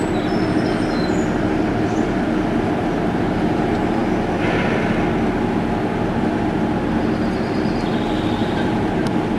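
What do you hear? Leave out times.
Steady mechanical hum holding several tones over a low rumble, like a running diesel engine or generator.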